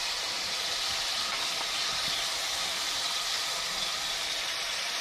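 Ground Italian sausage and beef sizzling steadily as it browns in a stainless-steel saucepan, with an occasional light click of a pastry cutter as the meat is broken up.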